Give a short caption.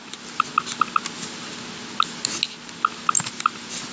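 Uneven keystrokes and clicks on a MacBook Pro keyboard and trackpad, picked up close by the laptop's built-in microphone.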